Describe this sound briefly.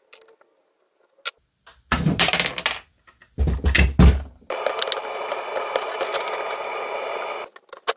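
Hand tools and metal engine parts clinking, scraping and rattling as a Vespa scooter engine is taken apart on a workbench.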